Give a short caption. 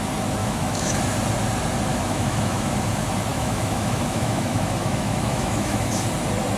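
E.444R electric locomotive standing at the head of its train with its onboard equipment giving a steady hum.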